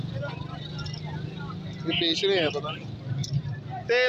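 Steady low hum of a motor vehicle engine, with a man's voice calling briefly about two seconds in.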